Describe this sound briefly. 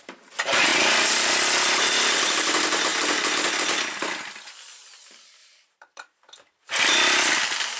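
Old McCulloch 250 two-stroke chainsaw firing up after sitting unused for 16 years.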